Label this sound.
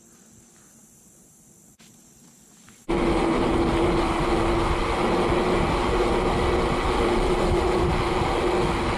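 wind noise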